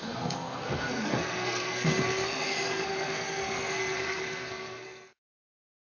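A glass-bottom tour boat's motor spinning up: a whine rises over the first second or two, then settles into a steady whir under a wash of noise as the boat gets under way. A single thump about two seconds in, and the sound cuts off suddenly near the end.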